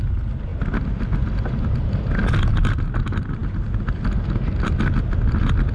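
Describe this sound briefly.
Wind on the microphone and road traffic, heard from a bicycle riding along a road.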